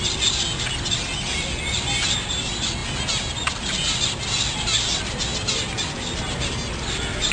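Many small aviary birds chirping and calling, their short high calls overlapping in a busy, continuous chatter.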